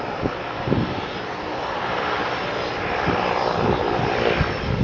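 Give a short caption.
De Havilland Canada DHC-6-300 Twin Otter's twin Pratt & Whitney PT6A turboprops running at taxi power, a steady propeller and turbine noise as the aircraft turns slowly on the runway.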